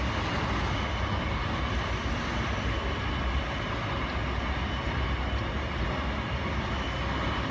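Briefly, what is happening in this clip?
Steady airport apron noise.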